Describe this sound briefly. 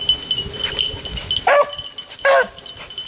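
Beagle hound barking in quick runs of short barks with brief pauses.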